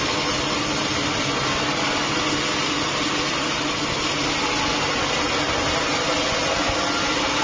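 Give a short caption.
Band sawmill running, its blade sawing lengthwise through a teak log in a steady, unbroken noise with a constant low hum underneath.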